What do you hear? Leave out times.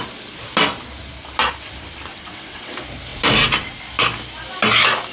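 A metal spatula scraping and clanking on a large tawa, stirring freshly added yogurt into mutton chops.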